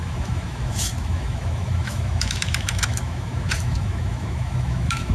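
Daisy Red Ryder lever-action BB gun being cocked: a quick run of clicks midway through, then one sharper, louder click near the end, over a steady low background rumble.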